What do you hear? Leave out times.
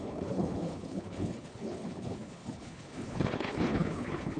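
Steady rain with several rolls of thunder swelling and fading.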